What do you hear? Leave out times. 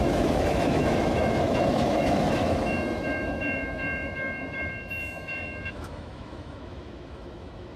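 Freight train cars rolling past over a grade crossing, wheels clattering over the rail joints, while the crossing's warning bell rings.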